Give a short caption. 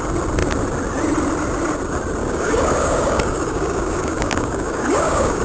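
Electric motor and gear whine of a Feiyue Eagle RC off-road truck, picked up on board, rising and falling in pitch with the throttle over a steady noisy hiss.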